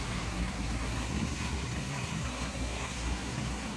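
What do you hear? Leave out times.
Steady city traffic noise from wet roads: a continuous hiss with a low rumble beneath it.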